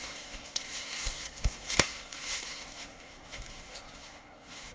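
Cardboard box being handled and turned over: a few light taps and knocks, the sharpest about two seconds in, with faint rubbing of hands on cardboard.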